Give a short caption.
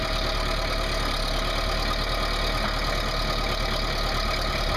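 Cummins 4B3.9 four-cylinder diesel in an International TD7C crawler dozer, just started and running with an uneven, pulsing beat.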